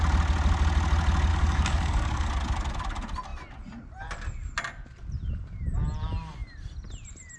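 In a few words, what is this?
tractor engine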